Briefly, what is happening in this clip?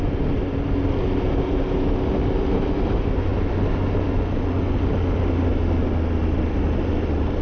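Triumph Tiger Explorer 1200's three-cylinder engine running at road speed under a steady rush of wind noise, with a constant low rumble. Its pitch climbs a few times as the bike accelerates.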